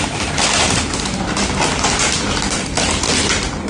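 Eating sounds close to the microphone: chewing, with irregular small clicks and rustles from handling food and utensils.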